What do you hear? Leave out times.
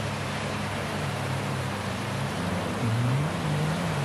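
Two jet ski engines running offshore, their pitch rising and falling a few times as the riders blip the throttles, over steady surf washing onto the beach.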